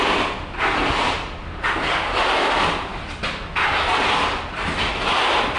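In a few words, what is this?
trowel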